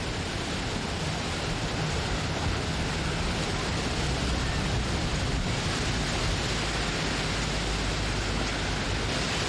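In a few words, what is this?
wind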